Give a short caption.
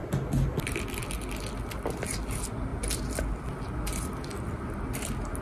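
Flaky puff-pastry crust over a bowl of soup crackling and crunching as a metal spoon breaks through it.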